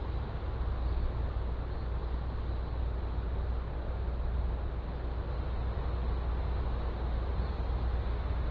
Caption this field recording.
the waves, Binaural recordings, Sony PCM D100+ Soundman OKM II